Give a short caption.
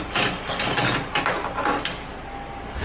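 A small kitchen knife and garlic cloves being handled on a plastic cutting board while the cloves are peeled.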